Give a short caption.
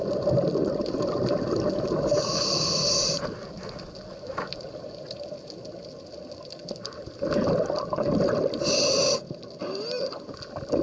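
Scuba diver breathing through a regulator underwater.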